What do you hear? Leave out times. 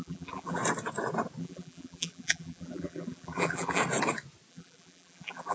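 Pen scratching on notebook paper in short spells of drawing strokes, faint, four bursts with pauses between them.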